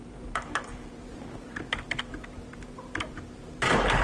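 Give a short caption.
Scattered clicks of typing on a computer keyboard.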